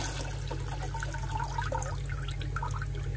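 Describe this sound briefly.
Tempest pond filter being flushed during a clean.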